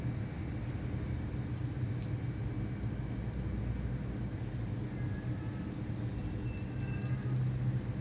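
Steady low motor rumble in the background, like a running engine or passing traffic, with a few faint light clicks as the lure's metal treble hooks and split rings are handled.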